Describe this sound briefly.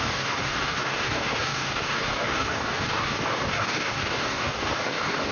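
A 110 cc motorcycle engine running steadily at cruising speed, heard from a phone mounted on the bike, with wind and road noise over the microphone.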